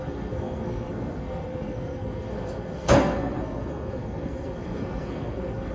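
R160 subway train standing at the platform with its steady hum and a constant tone from its onboard equipment. About three seconds in there is a single sudden loud thump that dies away quickly.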